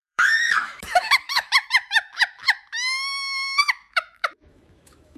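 Small dog yelping in quick high-pitched cries, about four a second, then one long steady scream, then a few more yelps.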